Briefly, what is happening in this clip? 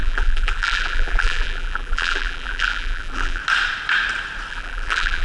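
Indoor hockey practice heard from a helmet-mounted camera: scattered sharp clacks of hockey sticks and the puck over a steady hiss of players moving on the rink floor.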